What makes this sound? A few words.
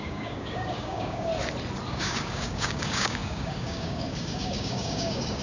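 bird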